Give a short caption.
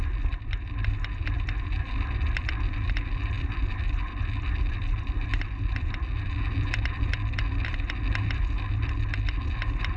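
Wind buffeting the microphone of an action camera on a track bicycle ridden at race speed: a loud, steady low rumble with a fine crackle of ticks over it.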